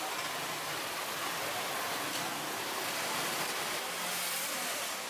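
Steady roar of busy street noise, road traffic with faint voices in the background.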